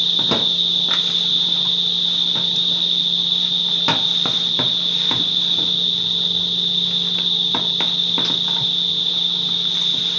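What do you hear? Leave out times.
A loud, steady high-pitched buzz runs throughout. Under it are faint, irregular soft knocks from hands kneading corn dumpling dough in a bowl.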